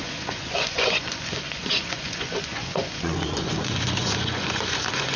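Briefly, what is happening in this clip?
Oil sizzling in a wok as a spatula stirs frying garlic and dried chilies, with sharp scrapes and taps of the spatula on the pan.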